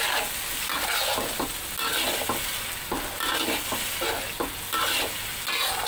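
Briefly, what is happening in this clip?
Ground chilli-and-spice paste sautéing in oil in a metal wok, sizzling steadily, with repeated clinks and scrapes of a metal spatula stirring it against the pan.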